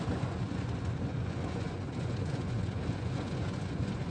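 Torrential rain falling heavily on a car and the flooded road, heard from inside the car, with a steady low rumble from the vehicle underneath.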